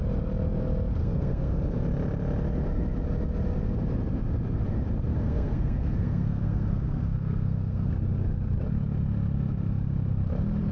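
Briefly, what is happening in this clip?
Kawasaki Z650 parallel-twin engine running steadily at cruising speed.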